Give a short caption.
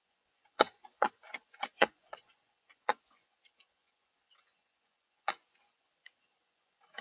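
Blue jay pecking at peanuts and seed on a hard tabletop: sharp, irregular taps, often two to four in quick succession.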